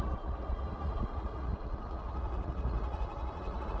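Wind buffeting the microphone while riding a Wallke H9 AWD e-bike, over a steady high whine that drops slightly in pitch.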